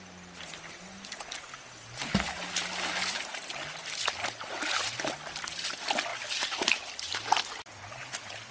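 Footsteps splashing through shallow river water over pebbles, an irregular run of sloshing steps starting about two seconds in and breaking off near the end. A low hum that rises and falls in pitch runs underneath.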